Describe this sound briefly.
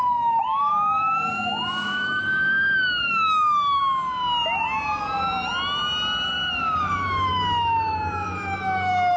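Fire truck sirens wailing: repeated rising and falling wails, each climbing quickly and sliding down slowly, with two sirens often overlapping. A low engine rumble runs underneath.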